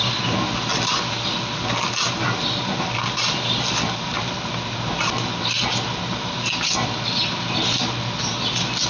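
Scissors snipping slices off a banana blossom into a wok of boiling water: short sharp snips at irregular spacing, roughly one a second.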